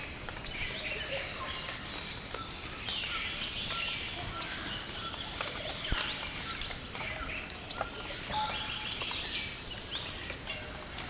Reserva Nacional Tambopata, Peru - Rainforest atmospere
Rainforest atmosphere recorded in Tambopata National Reserve, Perú.